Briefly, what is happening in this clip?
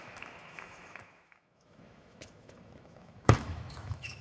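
Table tennis rally.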